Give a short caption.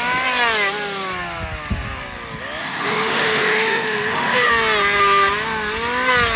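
Handheld electric planer shaving the thick, overgrown sole horn of a mule's hoof: the motor's pitch drops each time the blade bites into the hoof and climbs back between passes, over and over.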